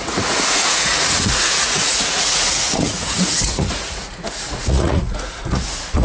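Large cardboard monitor box being lifted and slid off its foam packing, a steady scraping rustle of cardboard, followed by two heavy dull thumps near the end.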